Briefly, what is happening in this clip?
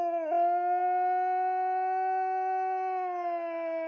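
Siberian husky howling along with a husky howl playing from a phone.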